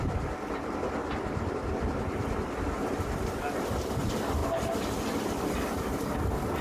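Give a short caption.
Truck-mounted borewell drilling rig running steadily with a low mechanical drone while its hoist raises a length of drill pipe.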